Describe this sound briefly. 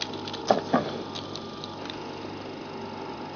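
Small plastic building bricks clicking and tapping as pieces are handled and pressed onto a toy vehicle model.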